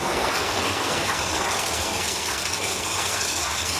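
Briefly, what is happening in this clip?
Mine-train roller coaster cars running along their track, a loud steady rattle and rumble from the rider's seat.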